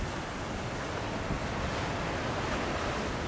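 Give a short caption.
Heavy sea surf breaking and washing over a rocky shoreline, with wind buffeting the microphone.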